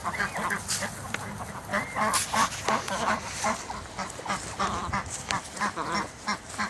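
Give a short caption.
Domestic ducks quacking and chattering as they drink and dabble their bills in a tub of water.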